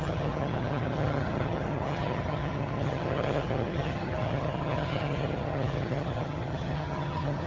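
Steady low rumble of a large exhibition hall's background noise, with faint distant voices mixed in.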